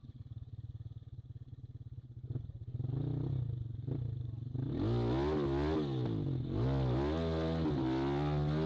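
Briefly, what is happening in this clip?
Off-road trail motorcycle engine running low.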